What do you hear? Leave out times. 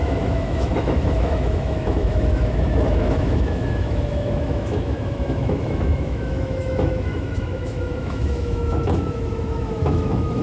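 Keisei 3400 series electric train running, heard inside the passenger car by the doors.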